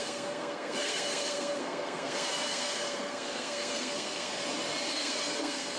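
Double-deck passenger coaches of an InterCity train rolling past on the rails: a steady rumble and rush of wheels on track, with a faint steady high tone running through it.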